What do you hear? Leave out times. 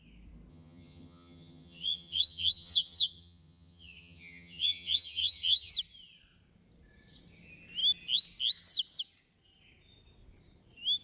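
Double-collared seedeater singing.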